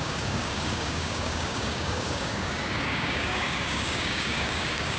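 Steady outdoor rushing noise with a low rumble and no distinct events; it turns a little hissier about halfway through.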